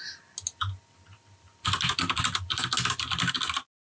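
Typing on a computer keyboard: two or three isolated key clicks, then a quick run of keystrokes lasting about two seconds as a short terminal command is typed.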